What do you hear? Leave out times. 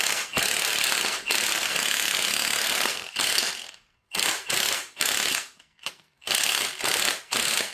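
Cordless electric ratchet turning the screw of a ball joint press to push a cap out of a front axle shaft U-joint.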